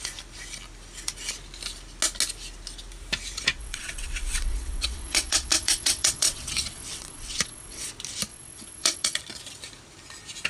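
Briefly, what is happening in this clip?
Hands handling small plastic doll toys and accessories: scattered clicks and taps.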